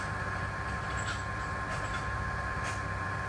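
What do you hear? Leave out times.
Steady blower noise of a laminar flow cabinet running, a constant hum with a thin whine.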